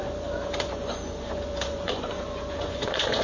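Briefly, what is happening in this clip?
Plastic pouch of shake powder being handled: a few light clicks.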